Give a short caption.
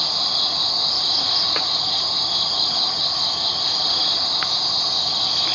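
Steady, high-pitched chorus of insects chirring.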